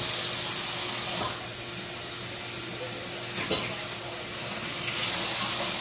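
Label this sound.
faucet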